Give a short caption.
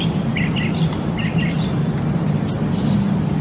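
Birds chirping: short sharp high chirps.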